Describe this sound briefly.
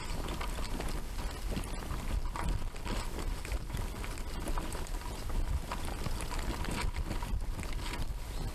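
Irregular rattling and knocking from a bicycle and its handlebar-mounted camera jolting over a rough gravel and dirt trail, with a steady low rumble of wind and tyres underneath.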